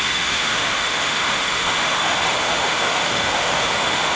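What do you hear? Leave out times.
Radio-controlled helicopter's motor and rotors heard from the camera on board: a loud, steady whine with several high steady tones, shifting in tone as it flies.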